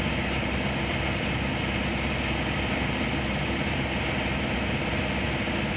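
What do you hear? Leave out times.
Piper PA-28 Archer's four-cylinder Lycoming O-360 engine and propeller running steadily in flight, heard from inside the cabin as an even drone.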